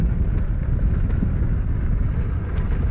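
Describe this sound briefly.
Wind buffeting the microphone of a mountain biker's camera, over the steady noise of the bike's knobby tyres rolling along a paved path.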